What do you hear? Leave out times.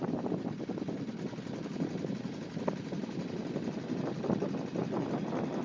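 Boat's outboard motor running steadily.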